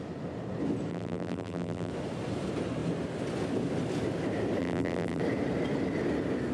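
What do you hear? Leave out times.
Diesel switching locomotive rolling slowly past with a cut of covered hopper cars, its engine running under a dense rumble of wheels.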